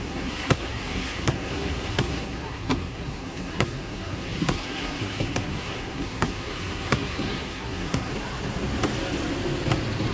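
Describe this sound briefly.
Cleaver chopping grilled pork on a thick round wooden chopping board.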